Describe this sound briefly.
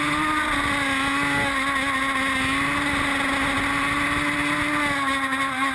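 Two-stroke gas engine of a radio-controlled model boat running at high revs, heard from on board: a steady high whine that wavers a little with the throttle, over the rush of water and spray.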